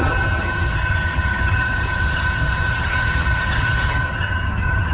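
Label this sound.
train horn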